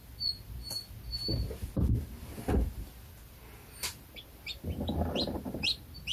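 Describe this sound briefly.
Newly hatched chicks peeping.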